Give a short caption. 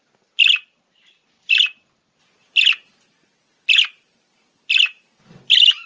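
Budgerigars calling.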